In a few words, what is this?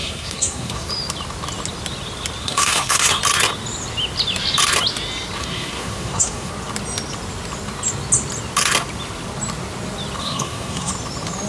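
nuthatch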